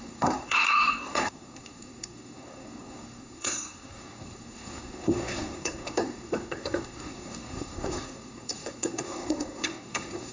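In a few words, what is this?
hammer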